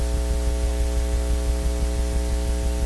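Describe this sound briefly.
Steady electrical mains hum in the recording, a low drone with a stack of steady overtones and a fast regular pulsing, which covers the room sound almost entirely.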